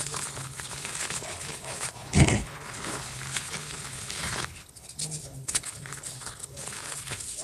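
Dry dirt clods crushed by hand, crumbling with a continuous fine crackle as loose soil and grit fall back onto the dirt floor. A single loud thump about two and a half seconds in.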